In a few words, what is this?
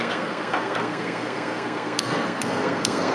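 chisel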